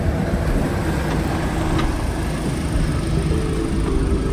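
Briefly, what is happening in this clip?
Mahindra Thar 4x4 engine running steadily at low revs as the vehicle crawls over an off-road obstacle.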